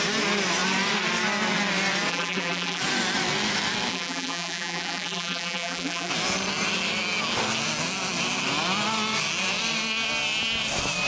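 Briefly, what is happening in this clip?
Several motocross bikes' engines revving, their pitches rising and falling over one another as the bikes race around the track.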